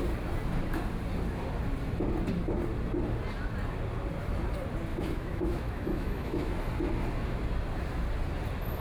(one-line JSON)
{"title": "宜蘭市第二(南館)公有零售市場, Yilan City - Walking through the traditional market", "date": "2014-07-05 09:10:00", "description": "Walking through the traditional market, From the ground floor, To the ground floor, Then went outside outdoor market\nSony PCM D50+ Soundman OKM II", "latitude": "24.76", "longitude": "121.75", "altitude": "15", "timezone": "Asia/Taipei"}